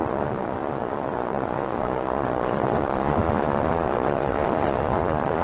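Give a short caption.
A dense rushing noise that swells steadily louder.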